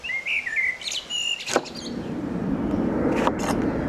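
A small bird chirping in quick twisting notes for the first couple of seconds, with a sharp knock just before the middle as a large kitchen knife cuts through an orange onto a wooden table. From about halfway a steady low rumbling noise swells up and holds.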